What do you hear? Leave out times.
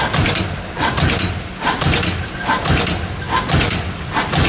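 Center seal pouch making machine running.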